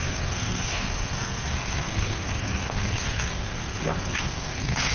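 A steady, high-pitched insect chorus, with a few soft rustles and crackles of dry pine needles and leaf litter in the second half.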